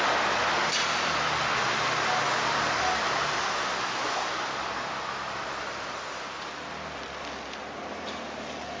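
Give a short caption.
Ferrari California's V8 pulling away under hard acceleration.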